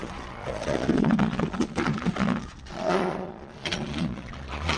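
Rummaging in a metal dumpster: cardboard boxes and trash being handled, with rustling, scraping and repeated knocks against the bin, over a low rumble.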